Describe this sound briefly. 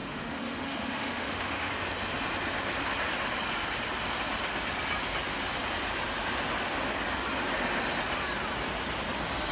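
Canadian National diesel freight train passing close by.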